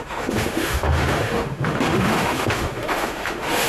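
Cardboard box flaps being pulled open and handled: rustling and scraping of cardboard, with a few light knocks.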